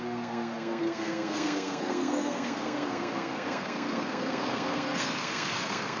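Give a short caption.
Truck's diesel engine running unevenly as it manoeuvres.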